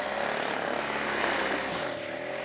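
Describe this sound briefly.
Gasoline snowblower engine running hard as it clears deep snow.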